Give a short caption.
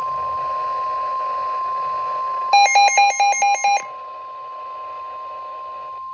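Midland weather alert radio sounding the NOAA Weather Radio 1050 Hz warning alarm tone, a steady single tone that signals a warning is about to be read.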